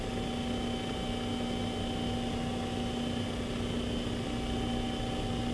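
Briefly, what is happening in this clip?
Steady electrical hum over a constant hiss.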